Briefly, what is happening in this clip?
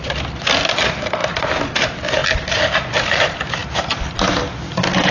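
Scissors cutting through a thin clear plastic bottle: irregular snips and crackling of the plastic as it is cut and handled.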